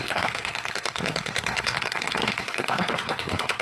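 Paintball markers firing in rapid, evenly spaced strings of shots, about a dozen a second.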